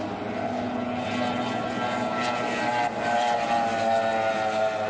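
Racing boat's outboard motor running at full throttle, a steady high engine tone that gets louder about three seconds in as the boat passes close.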